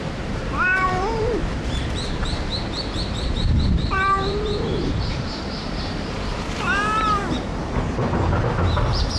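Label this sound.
cat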